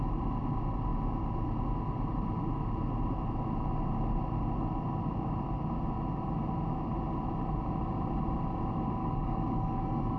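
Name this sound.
vehicle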